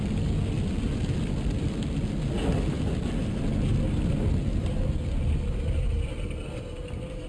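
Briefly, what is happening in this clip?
Steady road noise inside a car driving on a rain-soaked highway: a low rumble with the hiss of tyres through water and rain on the car.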